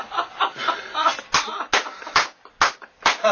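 People laughing, then from about halfway through a run of sharp smacks, roughly two to three a second.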